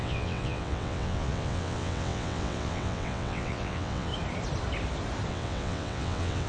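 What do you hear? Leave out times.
Leaves rustling in the wind as a steady hiss, with birds chirping in short, high, scattered calls.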